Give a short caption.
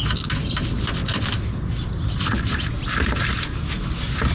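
Small plastic clicks and scraping as the third brake light assembly and its clips are handled, with a few sharper clicks.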